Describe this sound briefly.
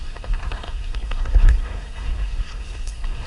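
Caver's rope-descent gear clicking and clinking during an abseil down a cave shaft.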